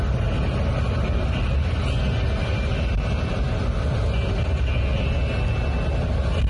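Steady low rumble of a vehicle driving at highway speed: engine, tyre and wind noise heard from on board.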